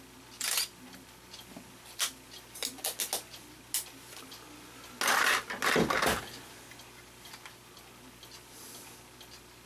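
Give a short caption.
Small metal clock-movement parts and tools being handled on a workbench: irregular metallic clicks and clinks.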